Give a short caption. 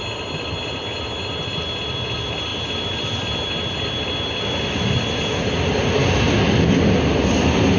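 EG2Tv Ivolga electric commuter train pulling into the platform and braking.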